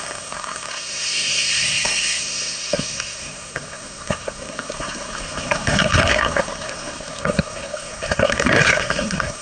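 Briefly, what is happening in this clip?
Scuba diver breathing underwater.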